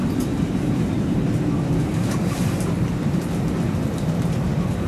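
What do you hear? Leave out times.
Steady low rumble of a parked airliner's cabin ventilation, with scattered faint clicks and rustles.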